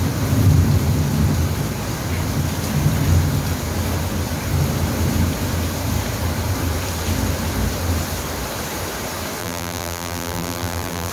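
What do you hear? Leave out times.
Rain falling steadily.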